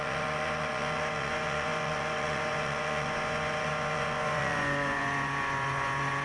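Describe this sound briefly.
Yamaha 8 hp outboard motor running steadily while pushing the boat along.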